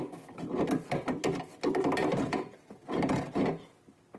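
A threaded plug on a black plastic drain pipe being tightened with an adjustable wrench: the plastic threads creak and squeak in four or five short strokes, then stop near the end.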